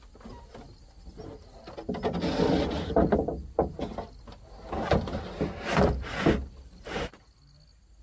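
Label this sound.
handling noise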